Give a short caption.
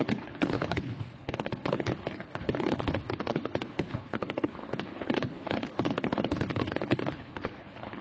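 Fireworks display.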